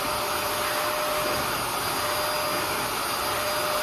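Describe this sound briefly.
Portable carpet extractor's suction motor running steadily with an even whine, its hand tool drawn across car floor carpet.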